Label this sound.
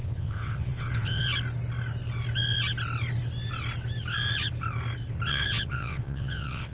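seabird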